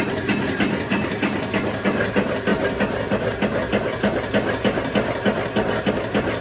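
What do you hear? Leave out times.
Homemade coal-fired Stirling engine running.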